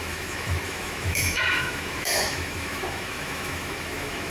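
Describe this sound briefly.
Utensils knocking against a plastic mixing bowl while minced beef is stirred.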